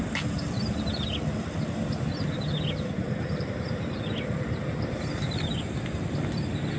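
Steady low outdoor rumble, with short high chirps repeating about once a second.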